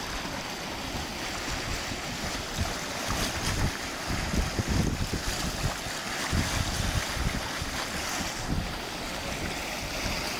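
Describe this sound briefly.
Rushing, turbulent floodwater of a muddy river in spate churning past a bridge pier, a steady noisy rush.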